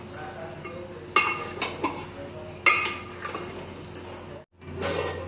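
Long metal ladle stirring meat in an aluminium cooking pot, scraping and clinking against the pot's side, with two sharp ringing knocks about one and two and a half seconds in. A louder clank comes near the end.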